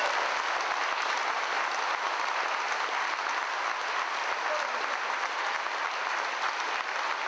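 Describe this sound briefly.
Large crowd applauding, dense clapping that breaks out suddenly and keeps up steadily.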